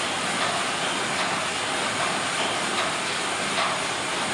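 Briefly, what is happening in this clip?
Steam tug Cervia's reciprocating steam engine running steadily on steam, a dense, even mechanical clatter and hiss from its moving rods and valve gear, on its first run under steam in 30 years.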